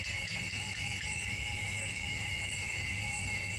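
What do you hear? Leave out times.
Steady insect chorus in the forest: unbroken high buzzing tones with a faint, even ticking above them.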